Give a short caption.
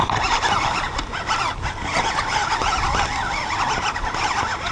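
Close handling noise from hands working a baitcasting reel and rod.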